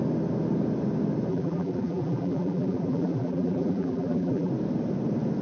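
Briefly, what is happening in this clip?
Steady drone of a single-engine piston light aircraft's engine and propeller in level cruise, heard inside the cockpit, an even hum with a few low steady tones.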